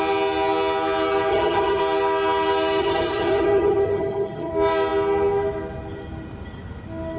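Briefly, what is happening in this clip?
Diesel locomotive air horn sounding a multi-note chord in long blasts.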